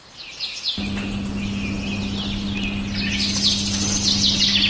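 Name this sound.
bird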